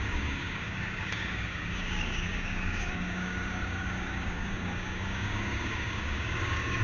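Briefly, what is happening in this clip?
Onboard sound of a Sodi rental go-kart lapping a track: its motor runs continuously under a low rumble, its pitch sweeping up and down again and again through the corners.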